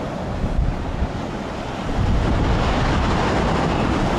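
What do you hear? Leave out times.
Sea waves washing and breaking against a rocky shore, with wind buffeting the microphone as a low rumble.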